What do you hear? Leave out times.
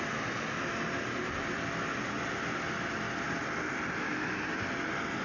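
Electric inflatable blower running steadily, a whooshing rush of air with a faint steady whine, filling a large backyard inflatable.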